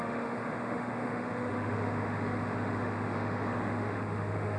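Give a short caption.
Construction machinery engine running steadily, a low hum whose pitch rises and falls slightly at times.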